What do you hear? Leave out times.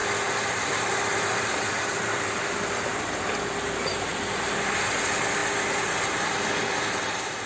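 Stone crusher plant running, a steady loud mechanical din.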